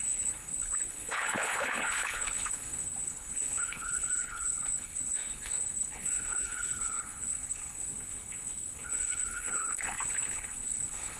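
A snakehead thrashing and splashing in the water as it is pulled out on a set fishing line, with a loud burst of splashing about one and a half seconds in. Behind it run a steady high insect drone and a short, even call repeated about every three seconds.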